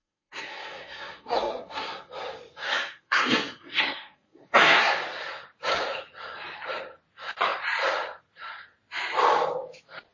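A woman's heavy breathing close to the microphone, a string of quick, uneven breaths in and out as she catches her breath after hard exertion.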